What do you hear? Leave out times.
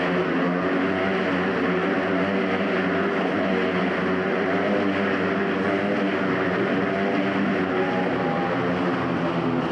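Several motorcycle engines running at high, steady revs together as the riders loop inside a steel-mesh globe of death.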